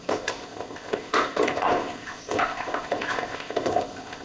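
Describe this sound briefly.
Fresh strawberries being dropped by the handful into a container: a run of irregular soft knocks and clicks.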